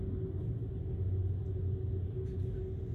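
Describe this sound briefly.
Steady low rumble with a constant mid-pitched hum, heard on board a ferry in storm-force wind, with a few faint ticks and clicks over it.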